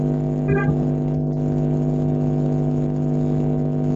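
Steady electrical hum made of several fixed pitches, carried over a video-call audio line, with a brief faint sound just under a second in.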